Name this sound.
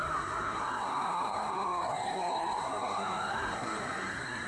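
siren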